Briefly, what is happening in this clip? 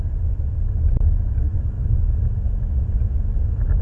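Citroën Xantia on the move, heard from inside the cabin: a steady low engine and road rumble.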